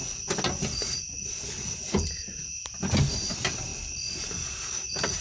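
Scattered knocks and clicks from handling the car's door and interior fittings, the loudest about three seconds in. Behind them, insects chirp, a short high chirp about once a second.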